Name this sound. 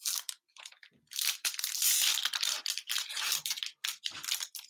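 cellophane wrapper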